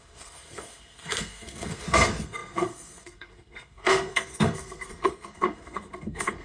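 Parts and tools being handled during assembly: a few sharp knocks and clunks, the loudest about two and four seconds in, the second with a brief ring, with lighter clicks and rustling between them.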